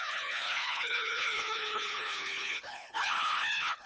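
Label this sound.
screaming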